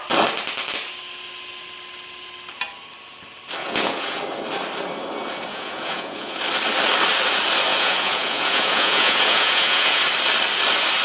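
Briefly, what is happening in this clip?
TIG welding arc on aluminum run on DC electrode positive with high-frequency start, a steady crackling hiss.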